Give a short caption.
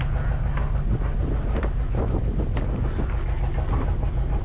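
Fishing boat's engine running slowly, with wind buffeting the microphone and scattered knocks and clatter on deck.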